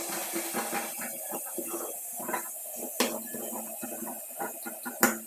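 Large tailor's shears snipping through cotton fabric in a run of short crisp cuts, the blades clicking as they close, with a couple of sharper clicks along the way.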